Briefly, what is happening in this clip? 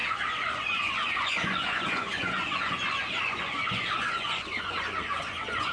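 A crowded flock of young broiler chickens cheeping continuously, many short high calls overlapping into one dense chatter.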